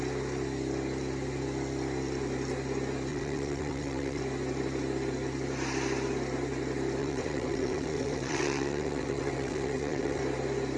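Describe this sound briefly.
Steady low electrical hum of a CNC hot-wire foam cutter running while its wire cuts slowly through an EPS foam block, with a few faint ticks.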